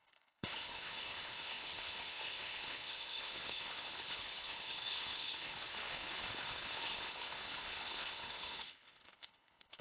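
Compressed-air paint spray gun spraying the helmet: a loud steady hiss with a faint whistle that starts about half a second in and cuts off abruptly near the end, followed by a few faint clicks.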